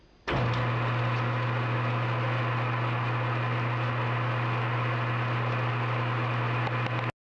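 Small metal lathe running: the motor and spindle start suddenly about half a second in and run with a steady low hum and mechanical whir, turning a 3D-printed lathe dog and an aluminium disc between centers. The sound cuts off abruptly near the end.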